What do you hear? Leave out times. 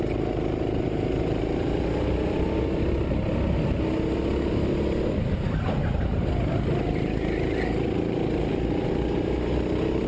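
Go-kart engine running hard, heard from the kart's own onboard camera. Its pitch dips and climbs again several times as the kart slows for corners and accelerates out of them.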